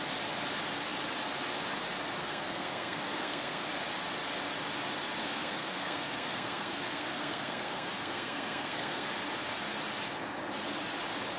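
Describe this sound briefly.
Gravity-feed paint spray gun hissing as compressed air atomises paint in long passes.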